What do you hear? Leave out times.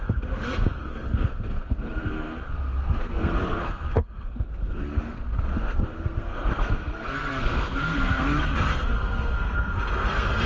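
Yamaha two-stroke dirt bike engine revving up and down constantly as the throttle is worked over a rough trail.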